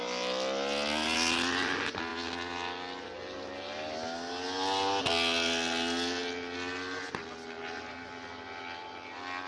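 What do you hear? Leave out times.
2009 MotoGP 800cc four-stroke race bikes accelerating past trackside, the engine note climbing and dropping back again and again as each bike shifts up through the gears.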